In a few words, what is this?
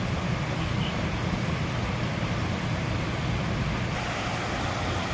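ambient noise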